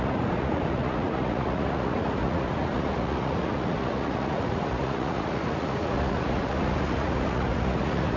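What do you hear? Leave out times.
Steady wash of surf breaking and running up the beach, mixed with wind rumbling on the microphone.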